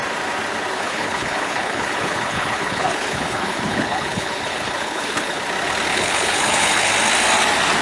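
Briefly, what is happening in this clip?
Road vehicles passing.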